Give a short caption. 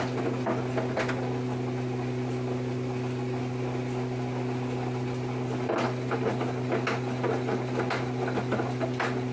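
Samsung front-loading washing machine mid-wash.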